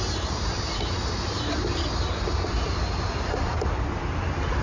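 A screwdriver working the hose clamp on a plastic air-intake duct: a few light clicks and scrapes, about a second in and again near the end, over a steady low rumble.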